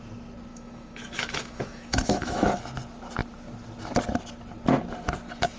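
Handling noise close to the microphone: scattered clicks, knocks and short rustles, the loudest a sharp knock about four and a half seconds in, over a faint steady hum.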